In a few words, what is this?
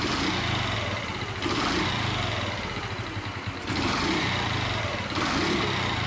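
motorcycle engine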